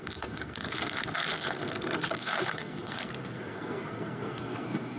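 Foil trading-card pack wrapper being torn open and crinkled, a dense crackling for about three seconds that starts about half a second in.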